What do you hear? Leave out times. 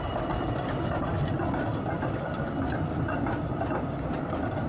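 Articulated tram passing close by on a curve.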